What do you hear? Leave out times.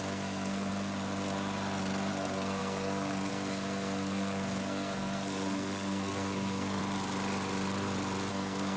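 Gasoline walk-behind push mower running loud and steady while being pushed through grass, cutting.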